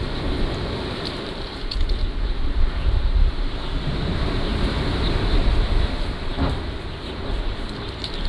津沙港, Nangan Township - In the small port
Aboard yacht, Sound of the waves
福建省 (Fujian), Mainland - Taiwan Border, October 2014